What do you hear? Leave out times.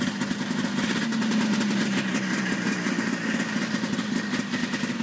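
1980 Arctic Cat Panther snowmobile's 440 two-stroke twin being pull-started on its new VM carburetor.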